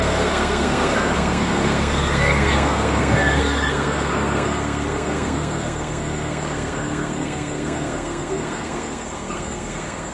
大福村, Hsiao Liouciou Island - Small fishing village
Small fishing village, Sound of the waves
Zoom H2n MS+XY